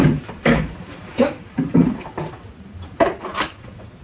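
A few short, separate knocks and clatters of objects being handled and set down on a table, spaced about a second apart.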